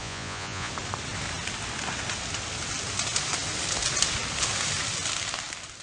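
Low ground fire burning through dry leaf litter on a forest floor: a steady hiss with many small crackles and pops, which come thicker in the second half.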